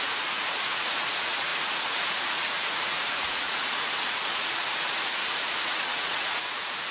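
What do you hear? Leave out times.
Steady rain falling, a dense, even hiss with no separate drops standing out.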